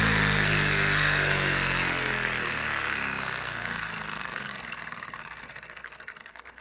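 LEGO vacuum engine and the vacuum cleaner that drives it winding down after max throttle, falling steadily in pitch and fading, the piston's clatter slowing into separate ticks near the end.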